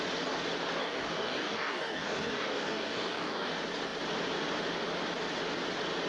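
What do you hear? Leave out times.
Textile machinery running: a frame with rows of bobbins and spindles gives a loud, steady, dense whirring clatter.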